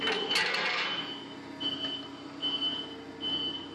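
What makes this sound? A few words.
forklift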